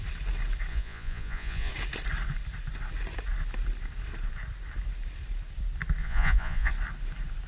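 Swishing and scraping of sliding downhill through powder snow, over a steady low rumble of wind on the microphone, with a sharper knock about six and a half seconds in.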